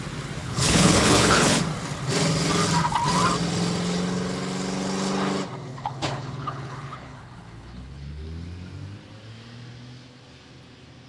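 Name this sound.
car engine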